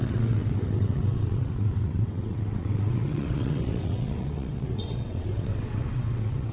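Motorcycle and scooter engines running as the bikes ride past over the level crossing, a steady low engine hum. A brief high chirp sounds about four and a half seconds in.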